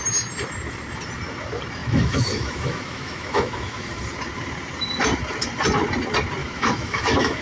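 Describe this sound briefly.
Automated side-loader garbage truck working.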